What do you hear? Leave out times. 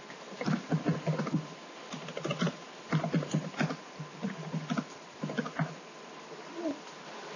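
Irregular clicks and taps coming in short clusters.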